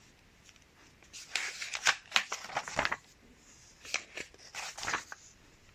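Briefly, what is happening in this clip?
Pages of a glossy magazine being turned by hand.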